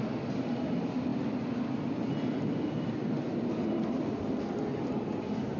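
Train running, a steady low rumble that swells slightly midway.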